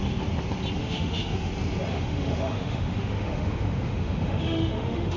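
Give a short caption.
Steady low rumble of busy street-side background noise, with faint voices talking in the distance.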